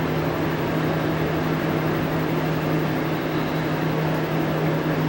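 Steady low hum with an even hiss over it, a constant machine-like background noise that does not change.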